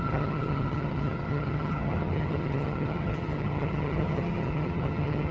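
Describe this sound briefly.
Kintetsu 22000 series electric train running at a steady speed, heard from inside the passenger car.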